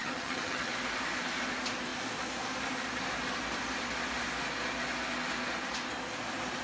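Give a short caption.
Automatic steel wire straightening and cutting machine running steadily, a constant mechanical hum from its rotating straightener.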